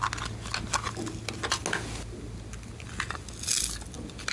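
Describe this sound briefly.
Popsicle-shaped clay pieces being broken apart and crumbled by hand over slime.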